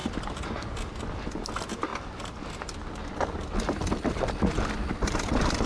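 A Scott Genius 950 full-suspension mountain bike riding over rough singletrack: tyre noise on dirt with many sharp rattles and knocks from the bike over bumps, above a steady low rumble. The knocks come thicker and louder about three and a half seconds in.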